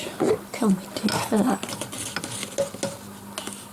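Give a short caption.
Low muttering or whispering under the breath, mixed with small clicks and knocks of craft supplies being handled on a desk.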